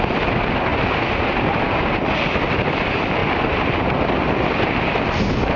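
Steady rush of a tour caique under way at sea: its engine running, buried under wind buffeting the microphone and the wash of water.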